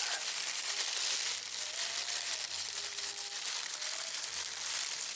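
Thin clear plastic bag crinkling and rustling continuously as hands work at a fish held inside it, freeing the hook.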